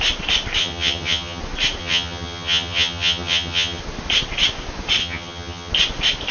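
Handheld trigger spray bottle spritzing water onto hair in runs of short hissing squirts, about three to four a second, with brief pauses between runs.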